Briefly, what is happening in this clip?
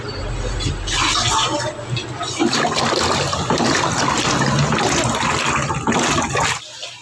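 Two sharp clicks.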